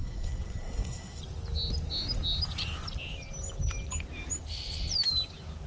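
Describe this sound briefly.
Small birds calling: short high chirps, some sliding downward, repeated throughout.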